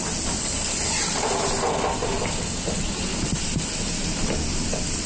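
Sattu-stuffed puri deep-frying in hot oil in an iron kadhai, a steady sizzle, with a couple of light knocks of the steel spatula about halfway through.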